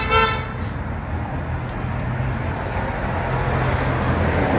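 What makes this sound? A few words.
vehicle horn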